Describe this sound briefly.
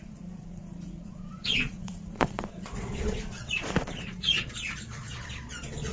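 A colony of budgerigars chirping and chattering: many short, high-pitched calls in quick, irregular runs.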